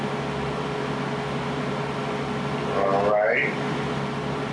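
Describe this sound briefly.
Steady room tone: a low hum and even hiss.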